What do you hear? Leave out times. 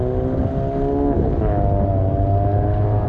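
Wind rumbling on the microphone of the moving bicycle.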